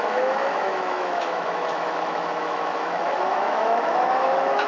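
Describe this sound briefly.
Cabin sound of a Mercedes-Benz Citaro (O530) city bus.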